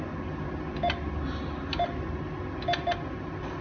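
Japan Post Bank ATM touchscreen keypad beeping once for each digit pressed: six short beeps at an uneven pace as an account number is keyed in.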